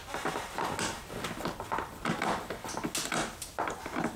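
A hand screwdriver working a T20 Torx screw out of the bottom of a car seat's plastic backrest: a quick, irregular run of short clicks and scrapes as the bit turns and knocks against the plastic.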